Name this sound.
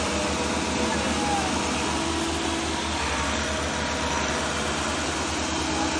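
tractor engine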